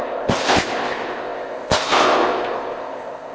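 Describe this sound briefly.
12-shot consumer fireworks cake (Xplode GRIP, 18 mm calibre).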